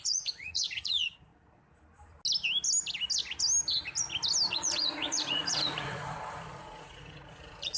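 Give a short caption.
White-rumped seedeater (edel sanger) singing.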